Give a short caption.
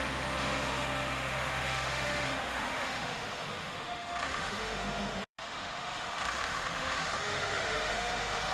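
Perkins A4.248 four-cylinder diesel of a Massey-Ferguson 50EX loader tractor running steadily as the tractor drives.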